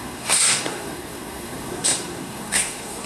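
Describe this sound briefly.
About eight faint, sharp clicks and taps at irregular intervals over quiet room tone.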